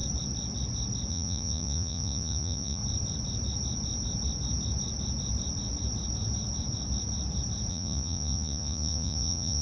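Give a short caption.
Autumn insects singing in a continuous chorus.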